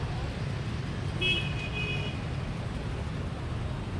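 Steady street-traffic rumble, with a high-pitched vehicle horn beeping for under a second about one and a half seconds in.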